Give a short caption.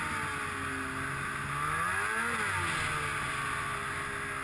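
Snowmobile's two-stroke engine, fitted with an 880 big bore kit and being broken in, running under load with the revs rising and falling.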